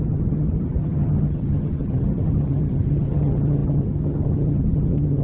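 Loud wind buffeting the camera microphone as the tandem paraglider flies through the air, a steady low rumble.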